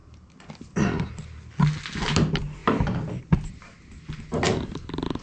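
Short strained grunts of effort and knocks of a Phillips screwdriver as it is forced against a tight stock bolt deep inside a wooden shotgun stock, with tools clunking on a table near the end.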